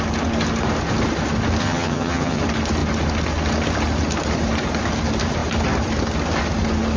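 A fishing boat's engine runs with a steady hum under a constant hiss of rushing and splashing sea water, with scattered sharp knocks as pole-caught tuna land on the deck.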